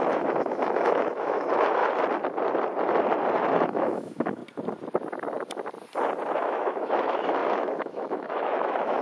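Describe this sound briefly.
Wind buffeting the camera microphone.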